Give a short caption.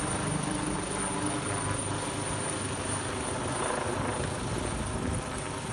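Twin-turbine AgustaWestland AW139 air ambulance helicopter lifting off and climbing away overhead, a loud steady turbine whine and rotor beat.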